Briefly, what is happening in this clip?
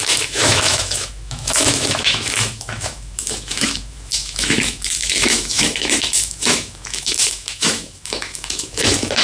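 Thick crunchy slime squeezed, pressed and folded by hand, making a dense run of irregular crackling and popping.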